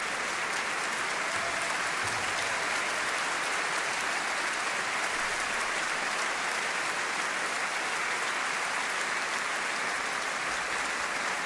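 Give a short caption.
Concert hall audience applauding steadily after a brief hush.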